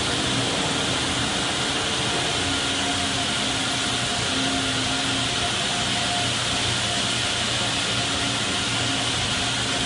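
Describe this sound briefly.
Automatic tunnel car wash running: a steady rush of water spray and spinning brushes on the car body, under a faint hum of motors and pumps.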